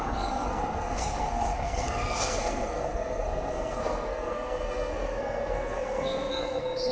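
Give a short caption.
Running sound heard aboard a Rinkai Line 70-000 series train: wheel and rail rumble under the whine of its unrenewed Mitsubishi GTO-VVVF inverter.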